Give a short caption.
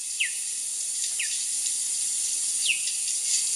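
Recorded osprey calls played back.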